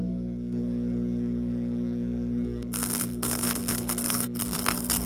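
Steady electrical mains hum with a buzz of many overtones, joined about three seconds in by loud, dense crackling like an electric arc, under the hum.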